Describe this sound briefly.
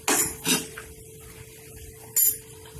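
A steel slotted spoon clinking and scraping against an aluminium kadai as samosas are turned in the frying oil: about five sharp clinks.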